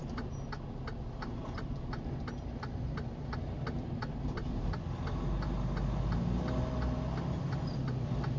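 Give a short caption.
Car engine running at low speed and idling, heard from inside the cabin.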